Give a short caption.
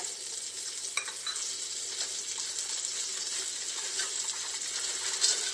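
Lingcod fish cakes frying in oil in a pan: a steady sizzling hiss with small crackles and pops.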